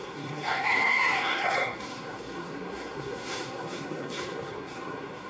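A cat gives one wavering cry lasting about a second, starting just under a second in, as two cats scuffle.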